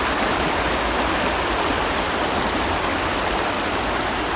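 Shallow mountain creek running over a rocky bed: a steady, even rush of water.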